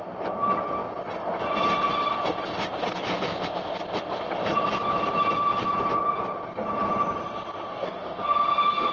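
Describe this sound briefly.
Oigawa Railway Ikawa Line passenger coach Kuha 604 running along the mountain track, its wheels rumbling and rattling, with a high wheel squeal that comes and goes in short stretches many times over, typical of flanges grinding on tight curves.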